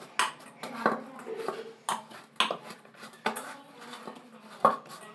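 Hands kneading soft wheat-flour dough in a stainless steel bowl: irregular dull knocks and slaps as the dough is pushed and pressed against the bowl, about two a second.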